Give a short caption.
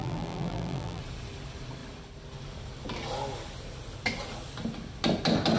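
Chicken in green masala sizzling in oil in a steel karahi wok while a metal spatula stirs it, scraping and clinking against the pan.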